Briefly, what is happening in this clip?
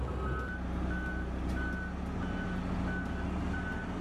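XCMG XS223JE single-drum road roller.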